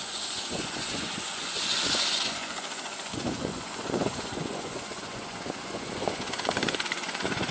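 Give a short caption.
Light turbine helicopter running on the ground with its main rotor turning, a steady high whine over the rotor and engine noise.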